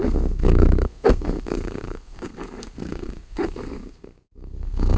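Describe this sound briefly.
Domestic cat purring steadily, the purr swelling and fading with each breath.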